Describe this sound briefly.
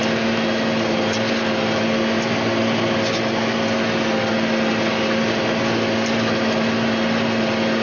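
John Deere 8100 tractor's six-cylinder diesel engine running steadily under load, pulling a disk ripper through the ground, heard from inside the cab.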